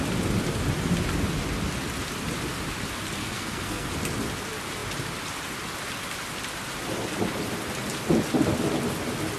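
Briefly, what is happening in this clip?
Steady rain hissing.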